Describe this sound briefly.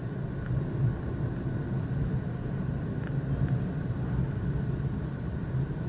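Steady low rumble of engine and road noise from inside a car moving in city traffic.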